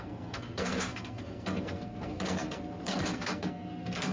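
Steady running hum inside a Deutsche Bahn ICE high-speed train, with a thin steady tone over a low rumble, broken by five short scuffing, clattering bursts under a second apart.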